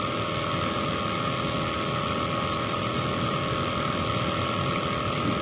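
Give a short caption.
Steady drone of a running engine or motor, even in level throughout, with a constant hum of several fixed tones.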